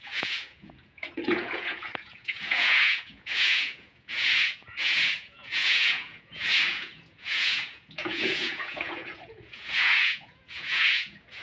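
A stiff stick broom swishing and scrubbing across a wet concrete floor, in regular strokes about one a second as the floor is washed down with water.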